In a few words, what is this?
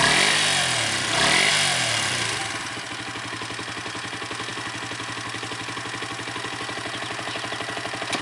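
motorcycle engine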